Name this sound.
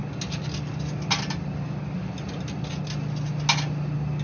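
washing machine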